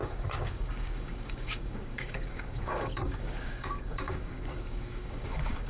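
Irregular sharp clicks and light clatter of glass microscope slides being handled and swapped on the microscope stage.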